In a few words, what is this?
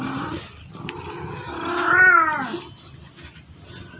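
cat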